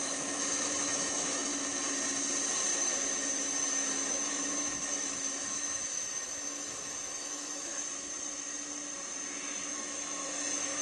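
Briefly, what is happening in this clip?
Airbus A310's twin jet engines running at low taxi power as the airliner rolls and turns on the ground: a steady high whine over a lower hum and an even rush of noise.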